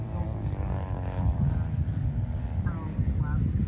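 Twin electric motors and propellers of a large radio-controlled Twin Otter model airplane in flight, heard as an uneven low rumble, with a voice in the background.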